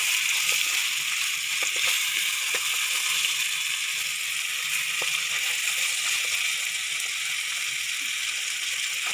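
Raw chicken pieces sizzling in hot oil with garlic, onion and tomato in an aluminium pot, a steady frying hiss. A wooden spatula knocks against the pot a few times as it stirs.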